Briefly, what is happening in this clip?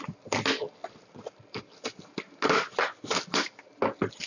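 Foil trading-card packs and a cardboard hobby box being handled, crinkling and rustling in irregular bursts.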